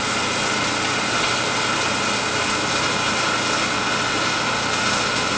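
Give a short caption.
MIG welding arc on 3/8-inch steel plate, running steadily as the bead is laid along a flat groove joint.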